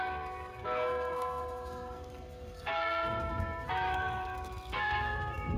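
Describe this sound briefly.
Church bells sounding from horn loudspeakers on a rooftop bell cote.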